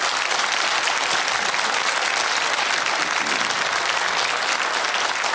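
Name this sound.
applause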